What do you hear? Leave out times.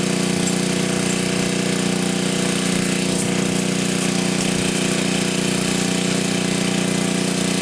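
Steady mechanical hum of running machinery: a low, even drone with a stack of overtones that does not change.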